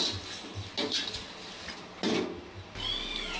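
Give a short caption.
A metal spatula scraping and clanking against an aluminium wok while sawi and tofu are stir-fried.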